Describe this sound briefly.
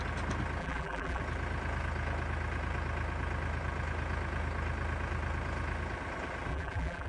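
Kioti tractor's diesel engine running steadily while it drives a hydraulic log loader.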